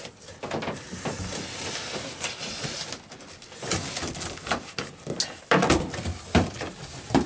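Packing tape being torn off a large cardboard box and the box's cardboard flaps being pulled open: continuous ripping, scraping and rustling, with several sharp knocks of cardboard in the second half.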